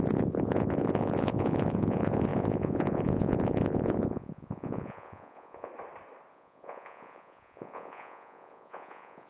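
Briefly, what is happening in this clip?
Gunfire in the distance.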